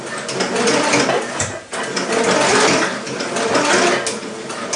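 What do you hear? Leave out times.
Electric sewing machine stitching in stretches.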